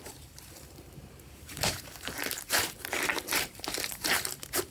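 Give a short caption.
Glossy slime being kneaded and pressed by hand, making a run of irregular sharp clicks and sticky pops.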